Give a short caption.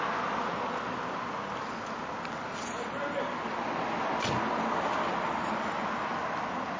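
A car pulling in with a steady engine and road noise.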